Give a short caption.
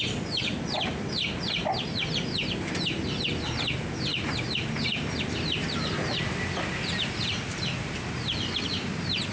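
Birds peeping continuously.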